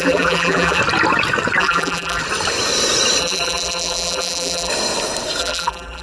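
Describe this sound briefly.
Scuba diver breathing through a regulator underwater.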